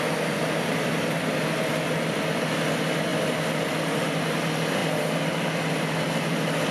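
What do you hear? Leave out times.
Tracked rice combine harvester's diesel engine running steadily as the machine crawls along the road, a constant heavy hum with a thin high whine over it.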